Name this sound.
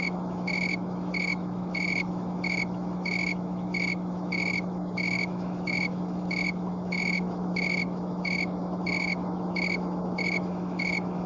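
tree cricket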